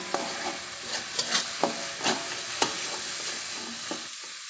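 Spice paste of ground chillies, shallots and garlic sizzling in oil in a metal wok, being sautéed until fragrant. A metal spatula scrapes and taps against the pan at irregular intervals as the paste is stirred.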